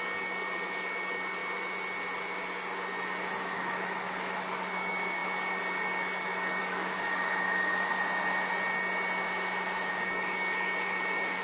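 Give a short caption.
Polymake 400 W electric hand blower running continuously, its motor giving a steady high whine over a rush of air.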